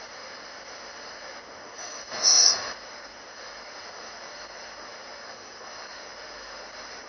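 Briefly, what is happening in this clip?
Spirit box sweeping radio stations: a steady hiss of static over a low hum.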